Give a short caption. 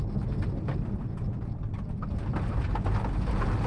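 Subaru Impreza rally car's turbocharged flat-four engine running hard at speed, heard from inside the cabin, with gravel crunching under the tyres and stones clattering against the underside as sharp repeated clicks.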